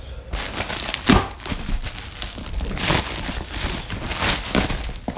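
Padded plastic mailer envelope crinkling and rustling as it is handled and torn open. One sharp snap about a second in is the loudest sound.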